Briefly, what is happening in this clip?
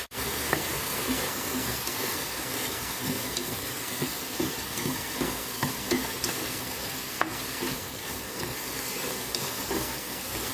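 Sliced eggplant sizzling in a hot pot as it is stir-fried in its sauce, with small scrapes and taps of a wooden spatula turning it. The sizzle breaks off for an instant a few times.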